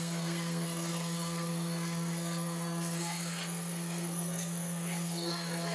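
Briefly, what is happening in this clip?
Desktop CNC router spindle running and milling a groove in a wooden board with a small end mill.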